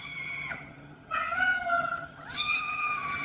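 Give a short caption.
A mother cat and her kitten meowing back and forth.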